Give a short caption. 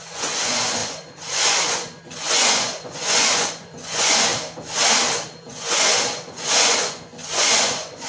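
Hand-operated flatbed knitting machine: the carriage is pushed back and forth across the metal needle bed, knitting one row per pass.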